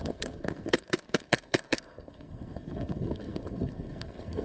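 Airsoft guns firing: scattered lighter cracks, then a quick run of about six sharp cracks, roughly five a second, from about one to two seconds in. After that only quieter rustling is left.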